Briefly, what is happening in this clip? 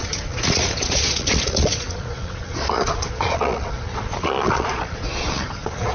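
A dog tugging on a braided rope toy, making short irregular vocal noises and panting as it pulls.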